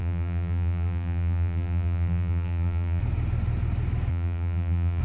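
Caterpillar 3116 six-cylinder diesel of an M1078 LMTV military truck running steadily as the truck drives slowly over rough ground; a low, even engine sound.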